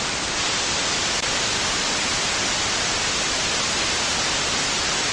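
Steady hiss of unsquelched FM receiver static from an RTL-SDR software-defined radio receiver tuned to 147.120 MHz in narrowband FM: the sound of an idle channel with nobody transmitting.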